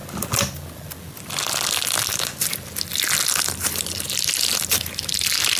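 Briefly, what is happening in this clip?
Hands working slime in three clips. First a soft green fluffy slime is kneaded, with many quick sticky pops.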